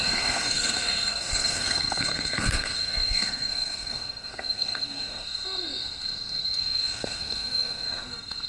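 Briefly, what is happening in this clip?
A steady high-pitched drone of insects from the swamp forest, holding one tone throughout. A few faint knocks and clicks come and go.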